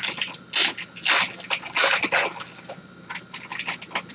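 Foil wrapper of a hockey card pack being torn open: a run of crinkling rips in the first two and a half seconds, then lighter quick crackles as the wrapper is peeled back off the cards.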